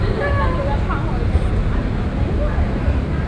Dingxi Station, New Taipei City - SoundWalk